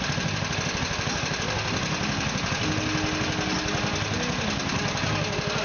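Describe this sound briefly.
Small Zatut tractor's engine running with a rapid, steady chugging beat.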